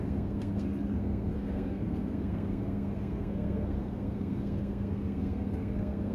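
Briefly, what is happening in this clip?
Steady low rumble of background room noise with a constant low hum, and a few faint ticks.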